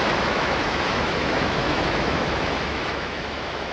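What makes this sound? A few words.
sea waves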